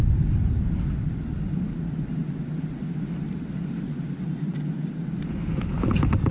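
Wind buffeting the microphone as a low rumble that eases off in the middle and picks up again. About six seconds in, a quick run of sharp clicks as the baitcasting rod and reel are swung into a cast.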